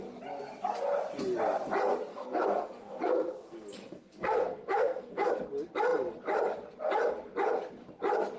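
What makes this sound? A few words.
dog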